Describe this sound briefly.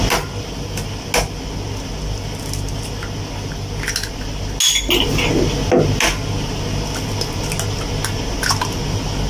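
Kitchen clinks and knocks.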